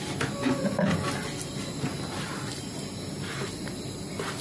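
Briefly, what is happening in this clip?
Stone roller working wet spice paste on a flat grinding stone (sil-batta), with hands scraping the paste across the rough stone.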